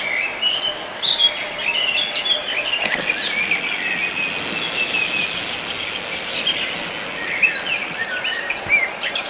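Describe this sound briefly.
Garden birds chirping and trilling over a steady hiss of outdoor background noise.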